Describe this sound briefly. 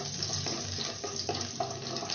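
Garlic cloves sizzling as they hit hot oil with mustard seeds and curry leaves in a nonstick kadai, a steady frying hiss. A wooden spatula scrapes and taps against the pan as they are stirred.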